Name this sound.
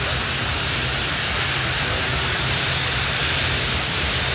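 jet engine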